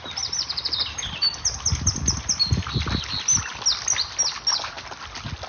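A songbird singing several fast phrases of repeated high, down-curving notes over the faint trickle of a shallow stream, with a few dull low thumps about one and a half to three seconds in.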